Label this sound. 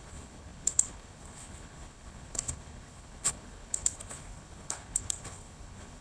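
mouse and keyboard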